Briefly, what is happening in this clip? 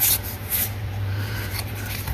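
Magic: The Gathering trading cards being handled and flipped through one at a time, with scattered light clicks and slides of card stock over a faint low hum.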